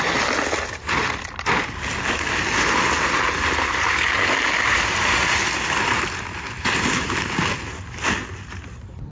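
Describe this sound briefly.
Small red decorative stones poured out of a bag onto a bed around a mailbox post, making a hiss and rattle. It comes in several long pours with pauses between, and a few sharp clicks later on.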